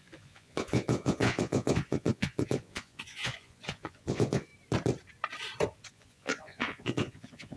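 Rubber mallet tapping a marble floor slab to bed it into wet cement mortar. There is a quick run of light taps about a second in, then slower single taps.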